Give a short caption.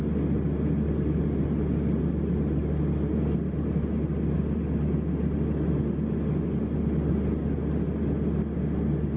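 Steady drone of an Embraer EMB 120 Brasilia's twin turboprop engines and propellers in flight, heard inside the cabin: a loud, even low hum with a few held low tones.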